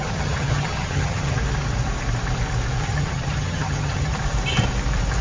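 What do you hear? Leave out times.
Pork cubes, long green chili peppers and bay leaves boiling in water in a pan, a steady bubbling with a low rumble underneath, as the meat is simmered until tender.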